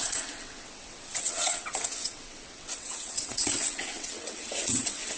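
A handful of soft clicks and light rustles, a second or so apart, from paperback books being handled, set down and picked up.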